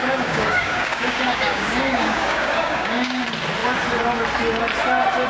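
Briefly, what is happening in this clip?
Spectators talking in the stands of an ice rink, voices going on throughout, with a few sharp knocks from play on the ice.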